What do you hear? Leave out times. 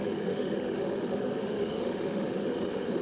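Forge running with a steady, unbroken roar while knife-blade steel is heated for annealing.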